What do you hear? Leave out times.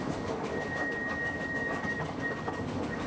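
Miniature-railway train running steadily, its carriages' wheels clattering over the track in a continuous rhythm.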